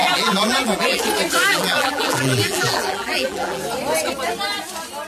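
Chatter: several people talking over one another close by. It grows quieter over the last couple of seconds and cuts off just before the end.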